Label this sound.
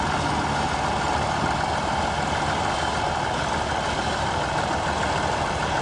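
tractor engine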